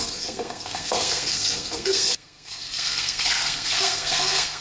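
Water running and sloshing as a stainless steel corny keg is rinsed out at a sink, with a brief break about halfway through.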